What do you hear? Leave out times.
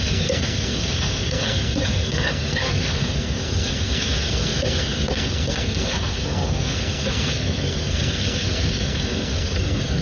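Rice noodles and vegetables sizzling as they are stir-fried in a skillet.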